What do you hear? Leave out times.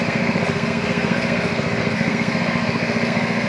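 Stick welder tack-welding a steel flower-rack ring to its square-tube leg: about seven short bursts of arc noise.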